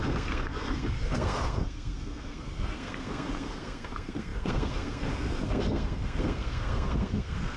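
Wind buffeting the camera microphone as a mountain bike rides downhill, with tyre rumble and frequent knocks and rattles from the bike over rough ground. A brief rising tone sounds near the end.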